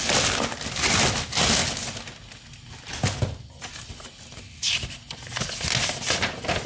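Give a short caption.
White plastic courier mailer crinkling and tearing as it is ripped open by hand, with irregular crackles and rustles.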